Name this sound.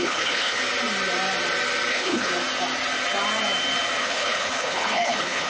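hair dryer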